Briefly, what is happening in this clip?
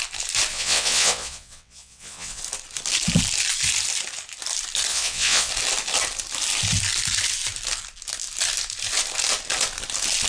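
Crinkling and tearing of 2021 Donruss baseball card-pack wrappers as packs are opened and the cards handled.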